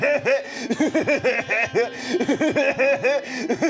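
A woman laughing hard, loud and high, in a quick run of rising-and-falling bursts of several a second.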